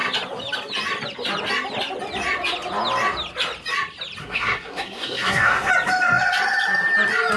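Chickens in a poultry house: many chicks peeping in quick, overlapping chirps while adult chickens cluck. A rooster crows in one long held call from a little before five and a half seconds in until near the end.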